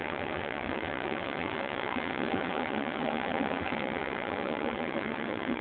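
Steady background noise with no distinct sounds standing out.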